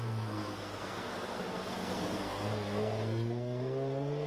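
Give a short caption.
Dodge Charger SE AWD's 3.6-litre V6 engine accelerating along a winding road.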